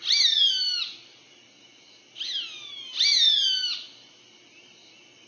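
Roadside hawk calling: three descending screams, the second one shorter.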